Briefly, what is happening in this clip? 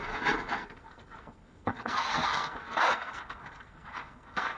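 Masking paper crinkling and rustling in irregular bursts as it is pulled from a hand-held masking tape-and-paper dispenser and wrapped around a ceiling light fixture, with a couple of short sharp sounds along the way.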